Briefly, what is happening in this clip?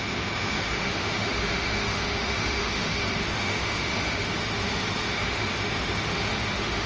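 Aircraft engine running steadily: an even rumble with a steady high whine over it.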